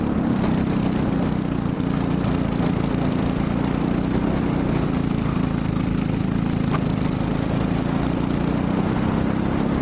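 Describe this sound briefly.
Briggs & Stratton LO206 four-stroke single-cylinder kart engine running at race pace, its pitch rising and falling several times as the kart accelerates down straights and slows for corners.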